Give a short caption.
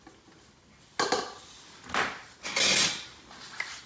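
A spatula scraping and knocking against a mixing bowl as mashed potatoes are scooped out. There are a few sharp knocks.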